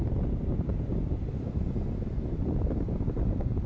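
Wind buffeting the microphone, a loud, uneven low rumble.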